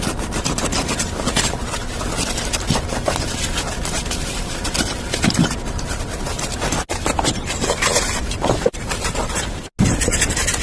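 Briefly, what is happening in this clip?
Wet cement mortar being worked by hand and with a small trowel: scraping, patting and rubbing, with scattered short knocks.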